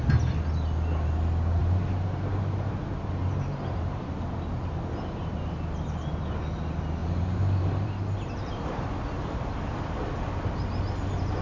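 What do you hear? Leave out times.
Low, steady drone of a distant engine.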